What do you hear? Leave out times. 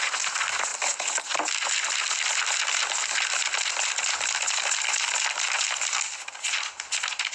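Sheets of paper rustling and flapping as they are handled and sorted by hand, with short pauses.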